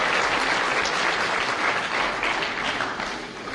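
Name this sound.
applause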